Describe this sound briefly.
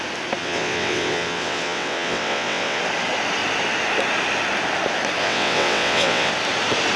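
Steady road-traffic noise from car tyres and a B2-class tram moving off along the street.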